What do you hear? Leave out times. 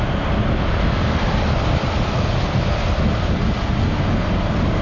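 Riding on a motorcycle taxi in city traffic: the motorcycle's engine running under a loud, steady rush of road and wind noise, with faint steady engine tones.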